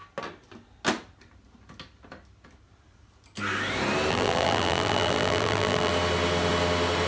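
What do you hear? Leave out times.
A few handling knocks.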